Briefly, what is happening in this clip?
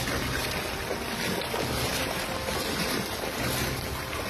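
Steady, even rush of wind and water noise around floodwater.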